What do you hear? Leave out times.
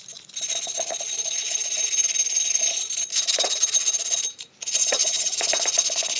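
Cut glass rim being wet-sanded by hand with an abrasive pad: a steady gritty rasping scrape in runs of strokes, stopping briefly a few times.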